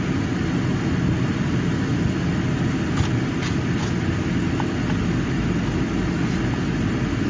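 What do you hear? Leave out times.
Steady low rumble of a car heard from inside the cabin, its engine running, with a few faint clicks.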